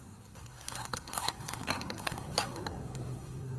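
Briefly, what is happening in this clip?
A cat crunching dry food pieces in several bouts of quick crunches with pauses between.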